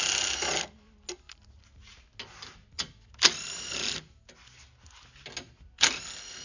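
Cordless driver with a 10 mm socket spinning out grille bolts: three short runs of motor whine, each under a second and about three seconds apart, with small clicks of handling between.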